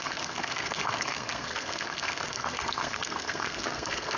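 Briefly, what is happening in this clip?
Pot of chicken and cabbage soup boiling on the stove: a steady bubbling with many small, quick pops.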